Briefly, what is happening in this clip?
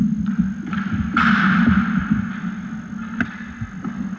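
Inline skate wheels rolling on a hard sports-hall floor.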